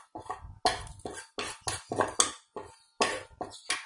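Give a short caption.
Knife blade scraping and tapping chopped chillies and shallots off a wooden cutting board into a plastic bowl: a quick run of short scrapes and knocks.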